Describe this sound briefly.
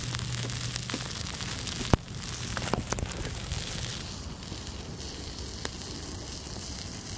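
Steady sizzling hiss with many small crackles and pops, as of meat searing on a hot stone over a wood fire.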